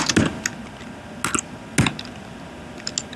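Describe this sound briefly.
Computer keyboard typing: scattered, irregular keystrokes as a short line of code is entered.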